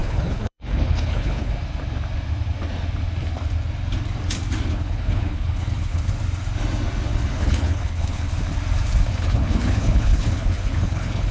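V6 Mitsubishi Pajero engine running at a low, steady crawl with a deep rumble, and a light knock about four seconds in. The sound cuts out completely for a moment just under half a second in.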